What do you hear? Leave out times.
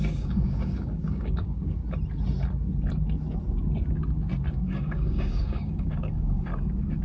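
A person chewing a mouthful of Big Mac close to the microphone.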